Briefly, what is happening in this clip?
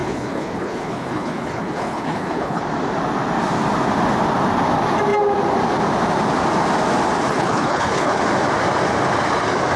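A train running past on the rails.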